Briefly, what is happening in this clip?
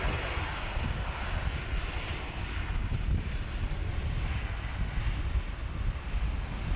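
Airbus A320-232 jet engines (IAE V2500) running as the airliner rolls along the runway.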